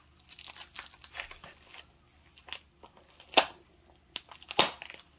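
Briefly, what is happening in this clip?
Packaging around packs of airgun ammo being handled: scattered crinkling and crackling.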